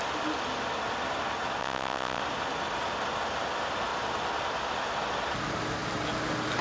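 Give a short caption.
Steady engine noise of emergency vehicles standing at a crash scene, a continuous rumble with a low hum.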